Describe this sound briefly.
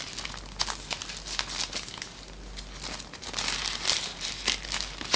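A paper envelope and a clear plastic sleeve rustling and crinkling in the hands, with many sharp crackles, as an inner envelope is handled and a greeting card slid out of it.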